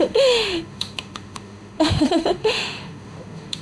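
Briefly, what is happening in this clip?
Spoon-feeding a toddler mashed banana.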